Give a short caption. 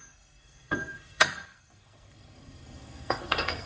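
A hammer striking metal.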